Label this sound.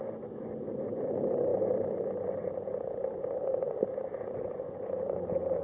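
river water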